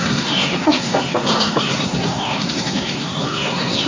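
Brown laying hens making faint, soft high calls, many short falling notes in a row, with a few light scratches in dry dirt as they settle into a dust-bathing hollow.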